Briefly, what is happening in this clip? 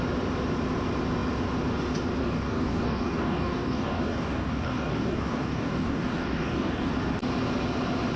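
Steady engine-room machinery drone with a constant low hum. This is the ship's auxiliary machinery running, not the main engine, which is stopped and opened up for piston overhaul.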